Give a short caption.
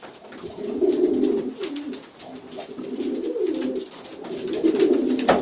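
Domestic pigeons cooing, one low coo after another.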